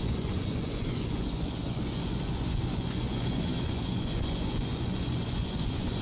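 Bell 407 helicopter running on the ground with its main rotor turning: a steady high turbine whine over the fast chop of the blades.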